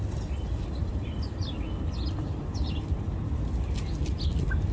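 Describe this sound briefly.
A flock of small garden birds chirping in many short, scattered calls as they feed, over a steady low rumble.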